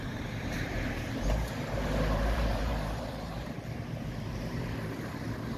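Motor vehicle passing close by: engine and road noise swell to a peak about one and a half seconds in, then settle into a steady low engine hum.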